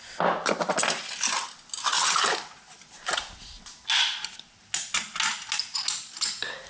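Metal parts and a hand tool clicking and scraping against a tractor transmission case at the countershaft end: a few rustling scrapes in the first half, then a quick run of sharp clicks near the end.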